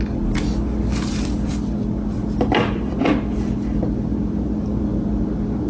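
Tarot cards being handled with a few faint rustles, then two sharp taps about half a second apart as a card is laid down on the spread, over a steady low hum.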